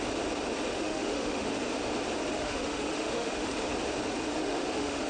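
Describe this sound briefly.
Steady hum of a car idling at a standstill, heard from inside the cabin.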